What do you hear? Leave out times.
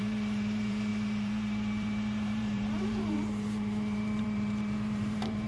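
Rollback tow truck's engine idling, a steady low hum.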